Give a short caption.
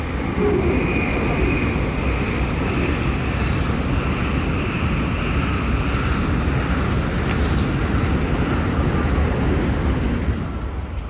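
A Tokaido Shinkansen N700-series bullet train passing below, heard as a rushing rumble.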